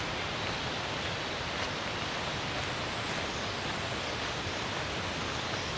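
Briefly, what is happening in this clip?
Steady forest ambience: an even rushing hiss with a few faint chirps and clicks.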